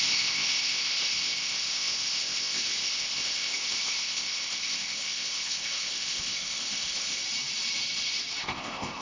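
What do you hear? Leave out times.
Band saw cutting through a corrugated cellulose evaporative-cooler pad, a steady high hiss.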